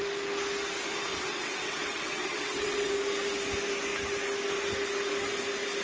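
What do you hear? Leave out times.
Backpack vacuum cleaner running steadily, a constant motor whine over a rush of air, as its wand nozzle is worked along the fabric cushions of a sofa.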